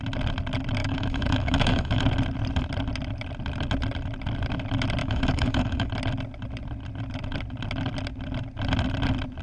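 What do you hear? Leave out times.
Car driving slowly along a town street, its engine and tyre noise heard from inside the cabin, with frequent small clicks and knocks.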